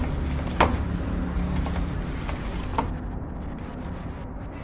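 Chicken pieces being mixed by hand into a spice marinade in a stainless steel bowl, with sharp clinks against the bowl about a second in and again about three seconds in, over a steady low hum.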